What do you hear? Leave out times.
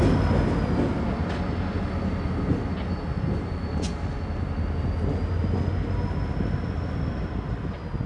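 Diesel locomotives running light past at close range and moving away.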